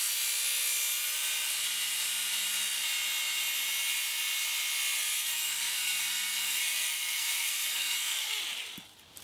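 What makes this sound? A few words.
rotary tool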